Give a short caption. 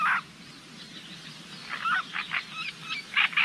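Frogs calling.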